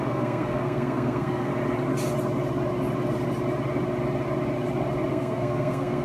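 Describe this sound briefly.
A steady mechanical hum with a few fixed tones that holds level throughout.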